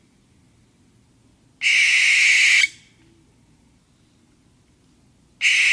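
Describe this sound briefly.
Barn owl screeching.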